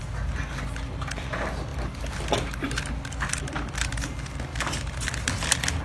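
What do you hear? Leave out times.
Plastic Rubik's cube being twisted by hand: an irregular run of quick plastic clicks and clacks as the layers are turned.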